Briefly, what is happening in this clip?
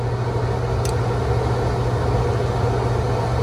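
Trane gas furnace starting its heating cycle.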